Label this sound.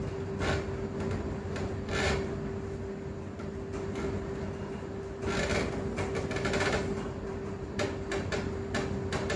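handling noise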